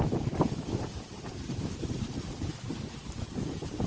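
Wind buffeting the microphone in uneven gusts, a low rumbling rush that surges and dips.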